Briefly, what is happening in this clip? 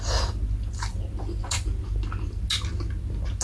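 Close-miked mouth sounds of a person chewing pork and rice: a stream of soft wet smacks and clicks.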